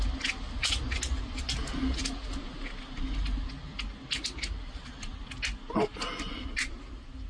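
Utility knife blade cutting and scraping away a notch on the plastic housing of a Parkside X12V battery pack: a run of irregular short, sharp clicks and scrapes.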